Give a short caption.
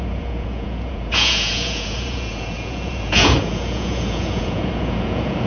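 Steady low hum inside a Metro-North M7 railcar's restroom. A few sharp clicks and several short hissing bursts sound over it.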